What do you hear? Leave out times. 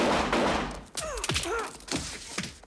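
Film fight scene sound: scattered sharp knocks and thuds.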